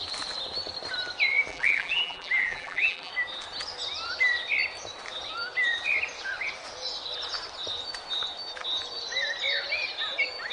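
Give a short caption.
Many small birds chirping, a busy mix of short calls scattered throughout over a steady hiss.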